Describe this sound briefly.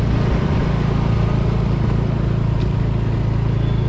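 TVS Jupiter scooter's single-cylinder four-stroke engine running steadily under way, with rushing wind and road noise.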